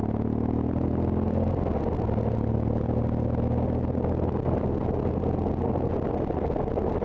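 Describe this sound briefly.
Motorcycle engine running while riding on a rough road.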